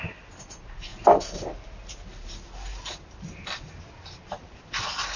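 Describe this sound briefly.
Small handling sounds of repotting: a plastic plant pot and potting soil rustling and scraping under the hands.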